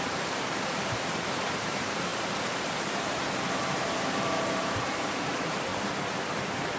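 Shallow mountain river rushing over rocks and small rapids: a steady, even rush of water.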